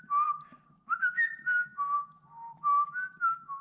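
A person whistling a tune: about a dozen short held notes stepping up and down, mostly drifting lower, with a brief break about a second in.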